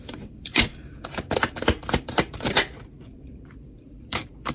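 Deck of tarot cards shuffled by hand: a run of sharp clicks and taps as the cards are slapped together, the loudest just under a second in, then a pause and two more taps near the end.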